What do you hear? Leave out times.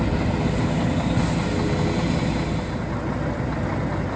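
Scania P380 truck's diesel engine running steadily at idle. It is louder.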